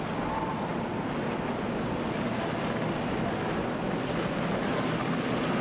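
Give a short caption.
Four Mercury Racing 400 hp outboards on a Midnight Express powerboat running at speed as it passes, under the rush of its wake and spray, with wind noise on the microphone.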